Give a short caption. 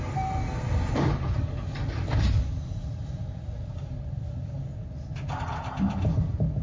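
Inside a JR West 225 series electric train at a station stop: the passenger sliding doors move and shut.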